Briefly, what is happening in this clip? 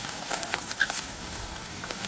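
Labrador retriever puppies scampering and scuffling on dry dirt and grass, making a patter of irregular paw taps and rustles.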